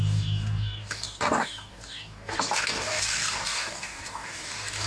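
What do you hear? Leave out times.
Tap water running and splashing into a plastic basin as a red tilapia is rinsed and rubbed by hand.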